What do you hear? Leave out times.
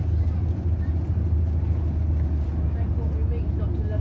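Leyland Panther diesel single-deck bus heard from inside the saloon, its engine running under a steady low drone with road noise.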